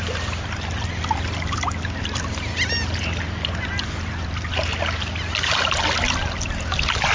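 Shallow seawater sloshing around a tarpon held in the water to revive it, with a few splashes near the end. A steady low hum runs underneath, and a bird calls briefly about two and a half seconds in.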